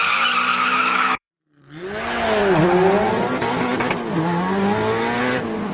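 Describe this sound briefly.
Rally car engine revving up and down through the gears, with tyres skidding on loose ground, in several short pieces that cut off suddenly one after another.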